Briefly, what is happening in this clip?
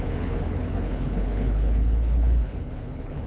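A bus moving through city traffic: steady engine and road rumble, with indistinct voices.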